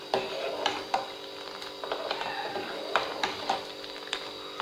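Steel spoon clinking and scraping against the side of an aluminium saucepan as boiling milk is stirred, in a dozen or more light, irregular clinks.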